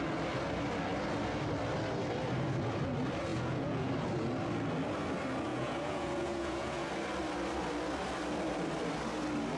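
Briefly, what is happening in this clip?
A pack of dirt late model race cars with V8 engines running hard around a dirt oval: a loud, steady wall of engine noise whose pitch wavers up and down as the cars go through the turns and down the straights.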